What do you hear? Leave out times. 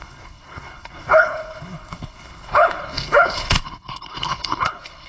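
Hunting dog barking in separate single barks, baying a wounded wild boar hidden in the thicket.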